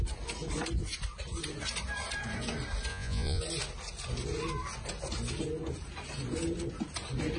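Domestic pigeons cooing softly in repeated low phrases, with a few short knocks in between.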